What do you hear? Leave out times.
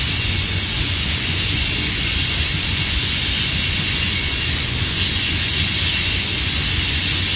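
Freight train of coal hopper cars rolling past on the rails: a steady, unbroken low rumble with a hiss of steel wheels on track.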